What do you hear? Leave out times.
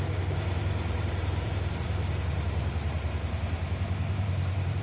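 SRT diesel-electric locomotive D.4512 with its engine running, a steady low throb.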